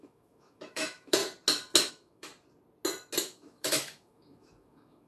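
Metal fork and spoon clinking and scraping against a ceramic plate and bowl during a meal: a quick, uneven run of sharp clinks, most of them in the first four seconds.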